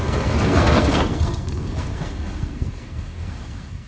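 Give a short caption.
Small pickup truck driving past on a rough track.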